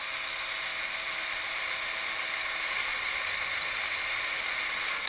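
Cordless drill running at a steady high speed, drilling out a broken stud in a VW 2-litre air-cooled cylinder head; it starts at once and cuts off suddenly near the end.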